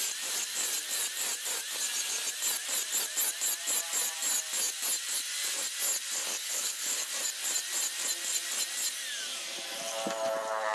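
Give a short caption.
Angle grinder grinding the edge of a strip of car spring steel, its rough grinding noise pulsing rapidly as the disc is worked along the metal.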